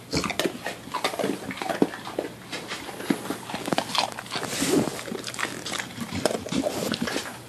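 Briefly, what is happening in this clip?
Pit bull chewing a hard treat: irregular crunches, chomps and mouth smacks, some louder than others.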